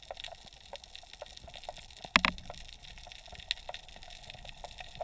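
Underwater water noise picked up by a camera in its housing, full of scattered small clicks and crackles, with one sharp knock about two seconds in.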